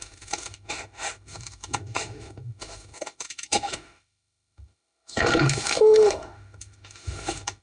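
Scissors snipping through a small crinkly foil wrapper in a string of short clicks and crinkles, then a louder burst of crinkling and tearing about five seconds in as the packet is pulled open.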